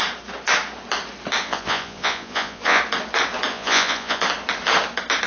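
Ping pong balls bouncing on hard surfaces: a run of sharp, light ticks, a few a second at first, coming thicker and overlapping in the second half as several balls bounce at once.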